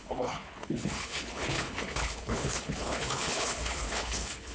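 Cardboard shipping box being lifted from the floor and handled, its flaps pulled open: rustling and scraping of cardboard with a few light knocks.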